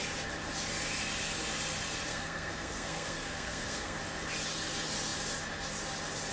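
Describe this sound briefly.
Shoe-repair finishing machine (GP-Combi-140) running with a steady motor hum while a leather boot is sanded on its spinning wheel.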